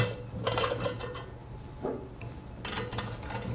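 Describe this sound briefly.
Screwdriver tightening a metal band clamp on an axle tube to secure a strain-sensor mounting block.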